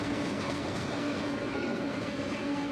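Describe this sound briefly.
CSX double-stack intermodal freight train rolling steadily past: continuous rumble and clatter of container cars on the rails, with a steady metallic squealing ring from the wheels.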